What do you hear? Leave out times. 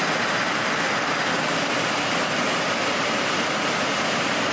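Steady rushing background noise on an Airbus A310 flight deck, an even hiss with no clicks or changes.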